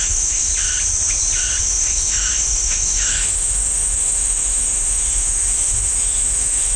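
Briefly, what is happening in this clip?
Cicadas singing: a continuous high-pitched shrill drone, overlaid with a rhythmic series of short pulsing calls.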